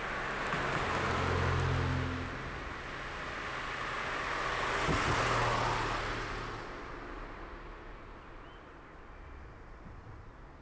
Soundscapes > Urban
AMBSubn Residential intersection with traffic, also dogs and doves, Nyborg, Denmark
Recorded 10:12 14/07/25 Facing the center of a 4-way intersection in a neighbourhood with brick houses. Cars and a noisy truck pass, but no people since it’s in the morning. A dog barks in the beginning. Collared and wood pigeons call, blue tits and blackbirds sing. Zoom H5 recorder, track length cut otherwise unedited.
Barking, Distant, Morning, Passing, Traffic